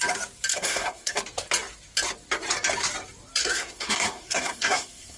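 Metal spatula scraping and clinking against the bottom of an aluminium pot, stirring chopped garlic that sizzles lightly in hot oil. The scrapes come in quick, irregular strokes.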